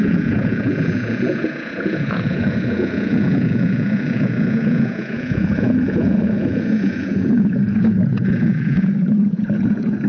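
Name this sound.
scuba bubbles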